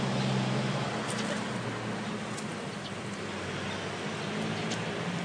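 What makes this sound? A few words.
bird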